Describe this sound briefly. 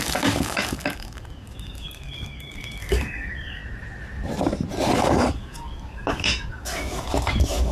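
Cardboard shipping box being handled, rustling and scraping in irregular bursts, with a few sharp knocks.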